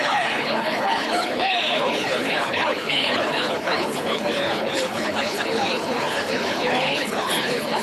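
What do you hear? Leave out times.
Crowd chatter: many people talking at once.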